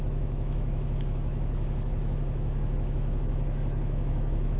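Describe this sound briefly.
Double-decker bus's diesel engine idling steadily, heard from inside on the upper deck while the bus waits in traffic.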